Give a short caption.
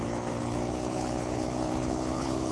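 Voge 300 Rally's single-cylinder engine running under way on a dirt track, its note rising and falling with the throttle.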